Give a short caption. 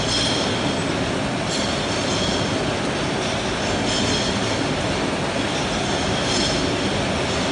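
Water-ride boat running along its flume channel toward the conveyor lift.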